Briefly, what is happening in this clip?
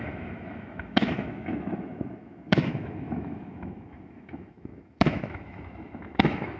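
Aerial firework shells bursting, about twenty sharp bangs at uneven intervals, each trailing off in an echo.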